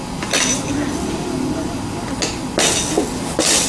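A series of short, sharp clinks and knocks: one about half a second in, then several close together in the last second and a half, the loudest near the end. A faint low murmur runs underneath.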